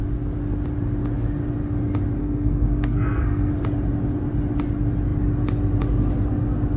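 Light, sharp clicks about once a second from the arrow key of a Karl Deutsch Echograph ultrasonic flaw detector's keypad being pressed step by step to shift the delay. A steady low hum runs underneath.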